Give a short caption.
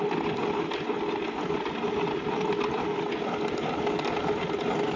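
Machine cutting the thread of a 7-module two-start worm shaft with a rotating toothed cutter under coolant, running steadily at a constant pitch.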